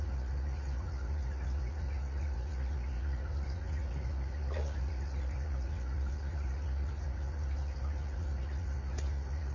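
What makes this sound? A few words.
lock picking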